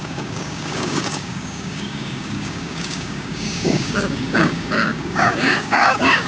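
Long-tailed macaque calling: a quick run of about eight short calls that starts about four seconds in, with the loudest near the end.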